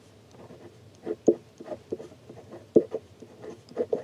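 Kakimori steel nib scratching across a paper swatch card as a word is handwritten: a run of faint short pen strokes, with two sharper ones about a second and a half and three seconds in.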